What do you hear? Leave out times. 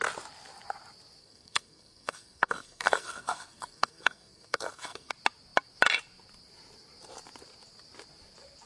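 Steady high-pitched drone of insects, with scattered clicks and knocks of a wooden spoon stirring and scraping in a stone mortar.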